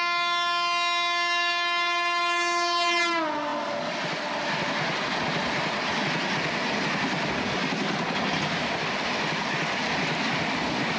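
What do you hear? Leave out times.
A passing Rajdhani Express train on the next track.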